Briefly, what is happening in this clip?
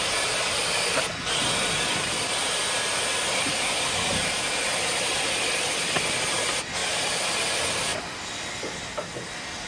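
Handheld cordless vacuum cleaner running steadily as it sucks spilled powder off a carpet, with two very short breaks.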